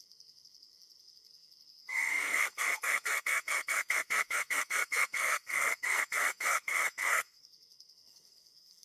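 Red junglefowl hen calling: a loud run of about twenty clucking notes, roughly four a second, starting about one and a half seconds in and cutting off sharply before the end. A steady high insect drone sits under the quieter parts.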